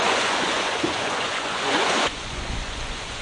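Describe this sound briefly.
Small lagoon waves washing on a beach, a steady hiss.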